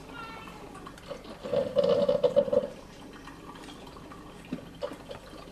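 Liquid poured from a small carton into a cereal bowl, gurgling out of the spout in two louder spells.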